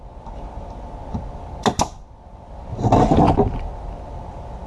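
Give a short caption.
A nail gun firing into plywood.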